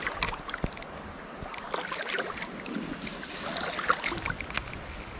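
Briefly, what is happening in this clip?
Shallow creek water running over a riffle, a steady rushing babble, with a few louder splashy rustles and scattered sharp clicks.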